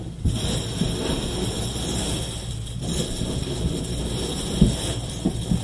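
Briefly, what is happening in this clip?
Steady background hiss and hum with scattered faint knocks and clicks.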